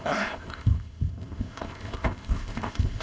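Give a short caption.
Water slapping and knocking against the hull of a plastic sit-on-top fishing kayak in choppy sea, with wind on the microphone and a few scattered sharp clicks.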